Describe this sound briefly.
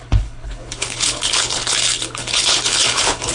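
Shiny foil wrappers of Panini Contenders football card packs being torn open and crinkled by hand, in repeated bursts of crackling.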